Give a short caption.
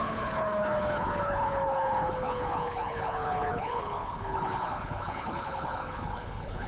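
Siren-like sliding tones.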